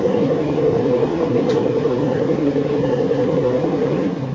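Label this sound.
car engine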